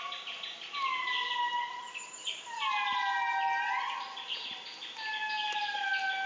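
Indri singing: long held notes, each lasting about a second and bending in pitch, with several voices overlapping in a group chorus about two and a half to three and a half seconds in.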